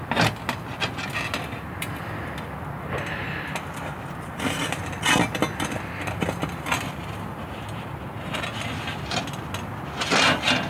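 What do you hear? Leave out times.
Scattered metallic knocks and scrapes of a rusted, perforated metal pipe stack being wiggled in the hole of a metal bucket stove's lid to work it loose.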